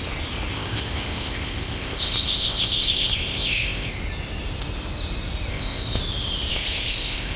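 Songbirds singing in a spring forest, with a loud, fast trill about two seconds in that lasts a second or so and drops in pitch at its end.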